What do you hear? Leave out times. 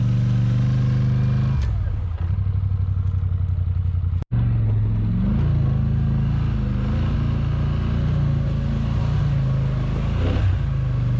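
V-twin ATV engine working hard through deep mud.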